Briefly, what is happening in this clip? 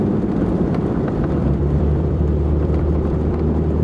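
A vehicle's engine drones steadily over the noise of tyres on a gravel road.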